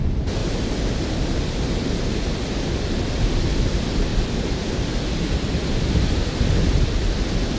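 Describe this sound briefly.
Water pouring over a concrete dam spillway, a steady loud rush, with wind buffeting the microphone.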